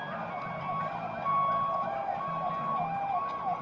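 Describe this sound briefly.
Police vehicle sirens sounding over crowd and street noise.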